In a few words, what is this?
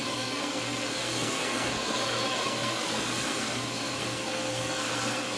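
carpet cleaner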